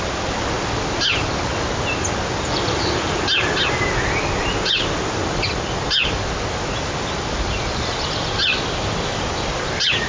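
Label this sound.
robin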